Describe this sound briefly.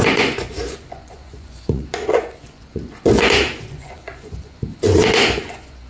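A kitchen knife slicing through a beetroot on a wooden cutting board.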